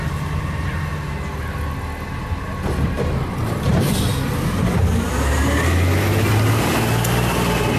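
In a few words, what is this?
garbage truck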